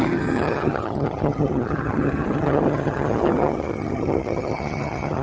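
Quad bike engines running and revving as the bikes ride past, their pitch rising briefly at the start, mixed with wind buffeting the microphone.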